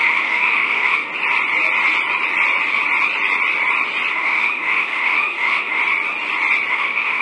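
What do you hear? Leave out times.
A steady chorus of calling animals: a dense, even trilling that keeps on without a break.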